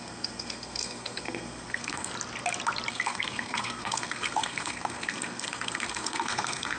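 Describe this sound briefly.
Ceramic cat drinking fountain running, water dripping and trickling into its basin over a faint steady hum.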